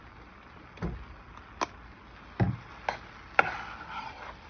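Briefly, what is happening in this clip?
A metal spoon stirring fried rice in a large pan.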